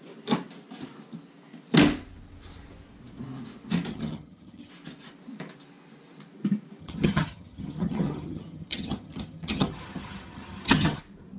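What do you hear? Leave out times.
Pneumatic 18-gauge brad nailer firing brads into wood trim: sharp snapping shots at uneven intervals, about five loud ones, with softer clicks and knocks of the trim being handled in between.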